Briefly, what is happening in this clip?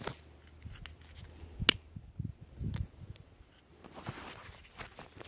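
Scattered plastic clicks and rustling as the snap-fit clips of a small power bank's plastic case are pried and pulled apart.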